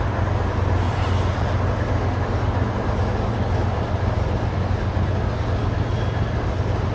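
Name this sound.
diesel locomotive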